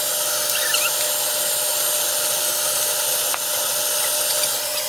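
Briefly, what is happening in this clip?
Chili sauce frying and simmering in hot oil in a nonstick pan, a steady sizzle, with a faint steady whine underneath.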